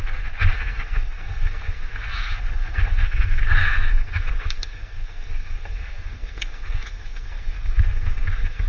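Mountain bike rolling fast over a dirt singletrack: a steady low rumble from the ride, with scattered clicks and rattles of the bike over the trail.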